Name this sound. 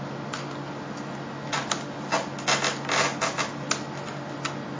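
Allen key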